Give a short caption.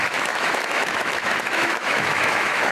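Audience applauding steadily, many hands clapping in a gym.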